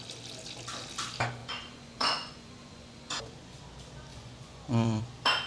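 Light knocks and clinks of containers and utensils being handled: a handful of separate taps over the first few seconds. A brief voice sound comes about five seconds in.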